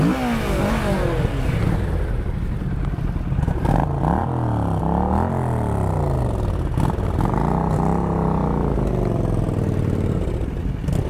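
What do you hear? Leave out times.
Kawasaki Z650's parallel-twin engine running as the motorcycle pulls away and rides at low speed, its pitch rising and falling again and again with the throttle.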